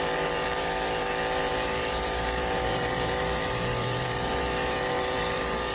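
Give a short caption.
Cordless 24-volt, 300-watt washer pump running at full output, its electric motor giving a steady whine over the hiss of a soap-bottle foam attachment spraying soapy water. It starts abruptly.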